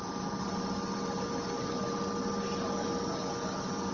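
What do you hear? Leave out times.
Steady cabin noise inside a CRJ-700 taxiing after landing: a continuous rush from the rear-mounted GE CF34 turbofans running at low thrust, with several steady hums layered over it.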